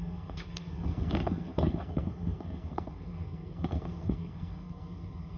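Scattered light knocks and clatter as cooked corned beef is served: utensils and cookware handled and a wet chunk of meat set down on a plate near the end, the sharpest knock about four seconds in. A low steady hum runs underneath.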